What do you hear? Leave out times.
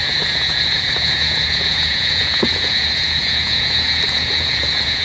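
Night chorus of calling frogs, with insects, a steady unbroken din that never lets up, with a few faint clicks scattered through it.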